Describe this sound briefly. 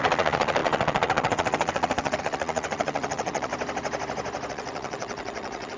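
Small two-bladed helicopter's rotor beating in a fast, even chop over a steady engine hum as it sets down on its skids and keeps turning on the ground.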